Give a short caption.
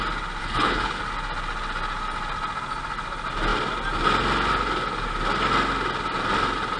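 Rental go-kart engine idling steadily.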